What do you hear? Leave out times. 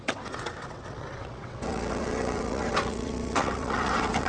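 Street skateboarding on concrete: wheels rolling, with many sharp clacks of the board popping and landing and scraping grinds on ledges.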